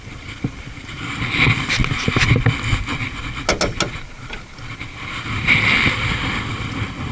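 Knocks and clatter of gear being handled and shifted in a small fishing boat as someone moves about in it: a cluster of knocks about two seconds in and three quick sharp clicks near four seconds in, over a low rumble.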